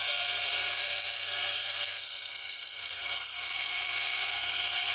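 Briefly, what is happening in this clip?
Band saw running steadily, its blade cutting a small block of wood.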